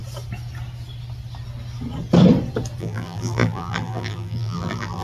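Small clicks and handling noises from hands working wire connectors on a compressor, with one sharp knock about two and a half seconds in and a couple of lighter knocks later, over a low steady hum.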